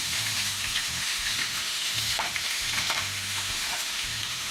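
Thin-sliced ribeye steak sizzling as it hits hot oil in a frying pan, a steady hissing sizzle with scattered clicks and scrapes as the meat is pushed off a plate with tongs, one sharper click about halfway through.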